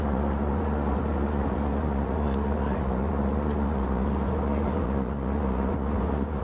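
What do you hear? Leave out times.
Engine of a river boat running steadily underway: a constant drone with steady low hums that neither rises nor falls.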